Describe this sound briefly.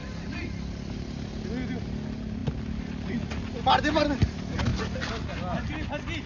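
Football being kicked on an artificial-turf pitch.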